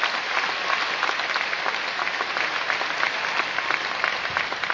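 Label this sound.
audience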